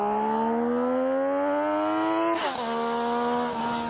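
A vehicle engine accelerating, its pitch rising steadily, then dropping sharply with a click about two and a half seconds in as it shifts up. It then runs on at a steady pitch.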